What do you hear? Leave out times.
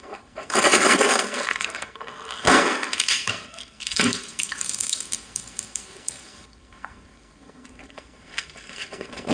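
Small latex balloons being handled and cut open with scissors over a bowl of beads: rubber rustling and crinkling in several bursts.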